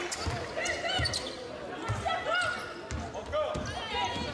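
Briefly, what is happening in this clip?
Basketball bouncing on a hardwood court during live play, with voices of players and spectators in a large sports hall.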